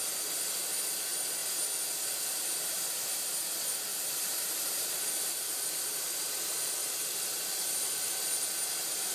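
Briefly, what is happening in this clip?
London's Air Ambulance MD 902 Explorer helicopter running on the ground, its twin turbines giving a steady high whine over a loud rushing noise.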